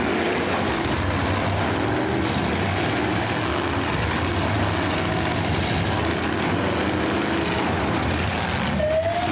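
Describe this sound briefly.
Demolition derby cars' engines running and revving together, a dense steady din.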